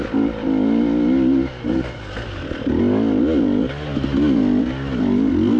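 Enduro dirt bike engine revving up and down under constant throttle changes, with several short throttle-offs between bursts. Its pitch swings up and down sharply about two and a half to three and a half seconds in.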